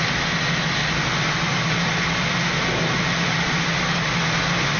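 Boeing 787 flight-deck noise on final approach: an even, steady rush of airflow and air conditioning over a constant low drone.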